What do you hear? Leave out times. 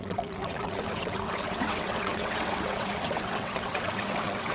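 Fisher 55 electric trolling motor running, a steady low hum whose pitch steps up a few times as the speed is raised.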